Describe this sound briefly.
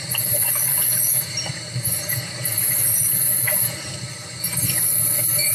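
Layered ambient sound loops from a relaxation app.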